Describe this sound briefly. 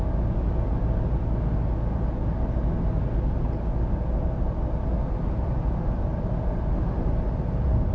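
Cabin noise of a 2023 Chevrolet Colorado ZR2 pickup cruising at about 70 mph: a steady rumble of tyres on the road and the drivetrain, with a faint steady hum over it.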